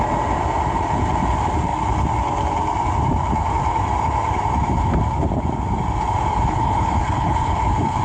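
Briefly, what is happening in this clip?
Electric airless paint sprayer's motor and pump running steadily with a constant hum.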